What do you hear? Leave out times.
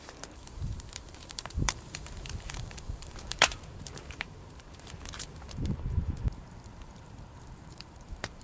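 Wood logs burning in a metal fire pit, crackling with irregular sharp pops and snaps, and a few low thuds.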